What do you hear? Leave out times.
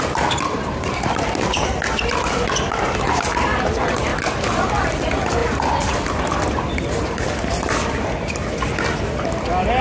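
Pickleball paddles striking the hollow plastic ball during rallies.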